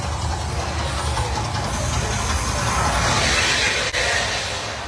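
Mirage volcano show erupting: a deep, steady rumble with the roar of gas fireballs, swelling louder about three seconds in.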